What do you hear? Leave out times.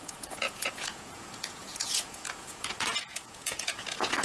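Craft tools tapping, clicking and scraping on card and a cutting mat as the corners of a card-covered chipboard piece are pushed in with a bone folder and a metal stylus.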